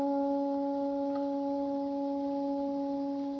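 Film score: a single brass note held and slowly fading, which stops just before the end.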